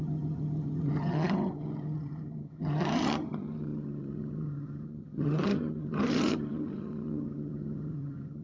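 A 2020 Ford Mustang GT's 5.0 Coyote V8 through a Pypes exhaust, free-revved while parked: four quick throttle blips, the last two close together, each climbing and falling back to a steady idle.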